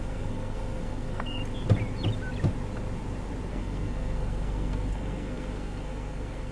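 A vehicle engine idling steadily, with three short, sharp sounds about one and a half to two and a half seconds in.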